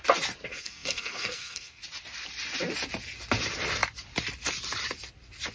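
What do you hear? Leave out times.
Stiff paper cards being handled and sorted: light rustling and scattered soft taps as they are shuffled and set down.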